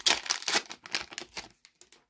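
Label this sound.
card pack wrapper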